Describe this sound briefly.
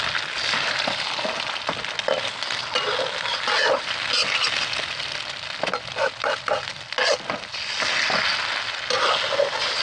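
An egg sizzling as it fries in hot oil in a wok, with a metal spatula scraping and clicking against the pan again and again.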